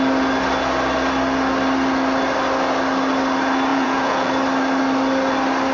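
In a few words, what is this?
vacuum cleaner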